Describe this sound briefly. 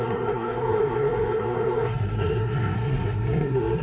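BMW S1000RR inline-four engine in a Stohr WF1 sports racer running hard at high revs.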